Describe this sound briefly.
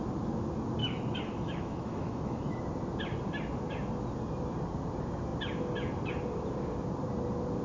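Red-bellied woodpecker calling over and over.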